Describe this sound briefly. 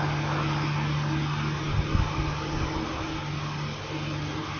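Steady low machine hum of a running motor, holding several even tones.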